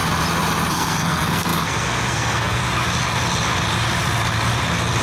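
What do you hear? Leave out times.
Kubota M6040SU tractor's diesel engine running steadily under load while its rear rotary tiller churns through dry soil.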